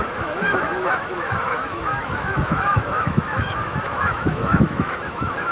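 A large flock of geese honking continuously, many calls overlapping at once, with some dull low thumps mixed in.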